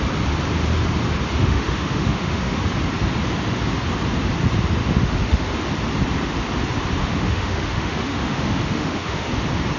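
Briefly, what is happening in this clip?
Steady rush of water pouring over a concrete dam spillway.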